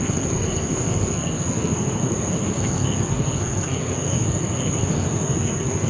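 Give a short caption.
Continuous high-pitched insect drone, with a lower series of short, rapidly repeated chirps coming and going over it.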